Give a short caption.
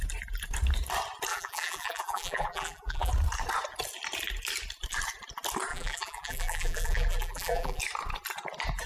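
Two Italian greyhounds eating raw minced duck from stainless steel bowls: wet chewing and smacking with many irregular clicks, and occasional low bumps as their muzzles push against the metal bowls while they lick them clean.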